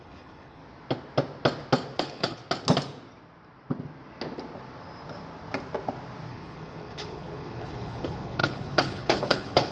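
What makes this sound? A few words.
engine cylinder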